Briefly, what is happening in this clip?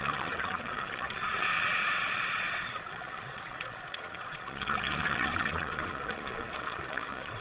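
Scuba diver breathing through a regulator underwater: a short sharp hiss of each inhalation.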